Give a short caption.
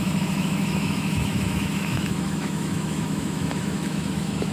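Perodua Axia hatchback's engine idling with a steady low hum.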